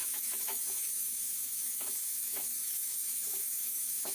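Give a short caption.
Onion, tomato and freshly added ground spices sizzling in a hot frying pan, being fried into a masala. A steel spoon stirs and scrapes through the mixture, clinking irregularly against the pan over the steady sizzle.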